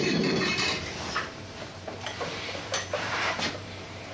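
Kitchen handling sounds: a soft rustle, then a few light clicks and knocks of a glass and dishes being set down and moved on a tiled counter. The sharpest knock comes about three seconds in.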